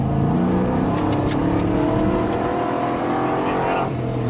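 Nissan Patrol 4x4's engine accelerating hard on a dirt track, heard from inside the cab: the pitch climbs steadily, drops briefly near the end as if for a gear change, then starts climbing again. A few sharp clicks sound about a second in.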